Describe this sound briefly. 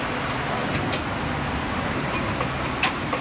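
300-ton hydraulic injection molding machine running with a steady, loud mechanical noise from its hydraulic drive.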